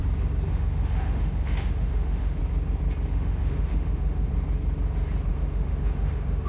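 Go-Ahead London bus SEN52's engine and drivetrain running under way, heard from a passenger seat inside the saloon: a steady low drone with a few light rattles from the interior.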